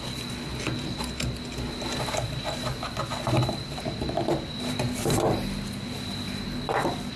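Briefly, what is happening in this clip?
Rusted metal parts of a cheap replica revolver being handled and picked apart on a wooden workbench: scattered clinks, taps and scrapes of metal on wood and of steel forceps on the rusty frame.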